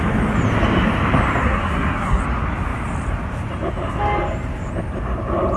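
Rumble of a passing vehicle, fading after the first few seconds. From about four seconds in, a quick run of short, pitched calls or tones.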